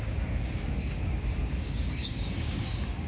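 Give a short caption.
Outdoor ambience: wind buffeting the microphone with a steady low rumble, and small birds chirping over and over.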